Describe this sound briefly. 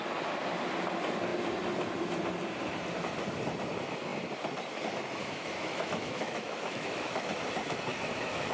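A JR Freight EF210 electric locomotive and its long train of container wagons running past, wheels clicking steadily over the rail joints. The sound eases as the train draws away.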